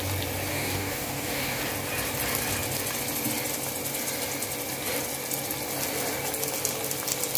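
Onion-tomato masala with dry spices and lemon juice cooking in a pan, sizzling and crackling softly over a steady low hum.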